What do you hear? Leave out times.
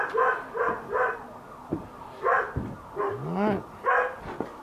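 A dog barking.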